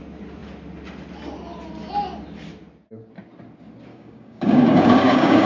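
Electric countertop blender with a glass jar switched on near the end, its motor running loud and steady as it purées banana into a shake. This is the first test run of the new blender.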